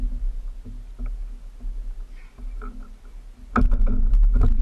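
Low rumble of wind and water on a kayak-mounted camera, with faint knocks. From near four seconds in, a sudden loud run of sharp knocks and clicks sets in over the rumble, as the fishing rod is loaded by a hooked fish.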